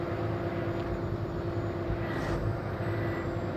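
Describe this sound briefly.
Heavy rotator wrecker's diesel engine running with a steady hydraulic whine as its boom winches lift the loaded trailer on cables.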